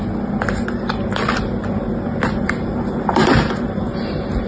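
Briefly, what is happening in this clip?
Small plastic slime tub being handled and its lid pressed and pulled off: a series of sharp plastic clicks and snaps.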